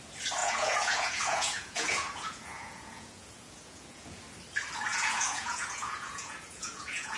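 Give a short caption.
Bath water splashing and sloshing under a toddler's hands in a bathtub, in two spells.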